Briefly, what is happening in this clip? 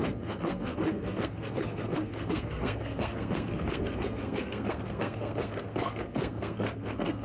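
Inflatable nylon sleeping pad's built-in foot pump being stamped on over and over to inflate the pad: a long run of quick, repeated presses.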